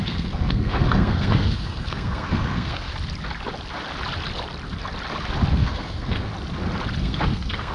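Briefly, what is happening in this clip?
Sea water splashing and swishing around a moving stand-up paddleboard, rising and falling irregularly, with wind rumbling on the microphone.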